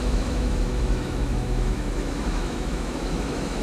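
Wind buffeting the microphone over the steady wash of surf breaking on the shore, easing off slightly toward the end.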